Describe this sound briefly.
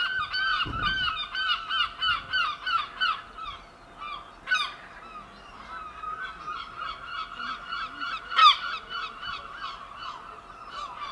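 A flock of birds calling in quick repeated series.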